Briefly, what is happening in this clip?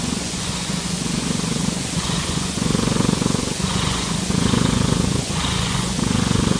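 Domestic cat purring quietly.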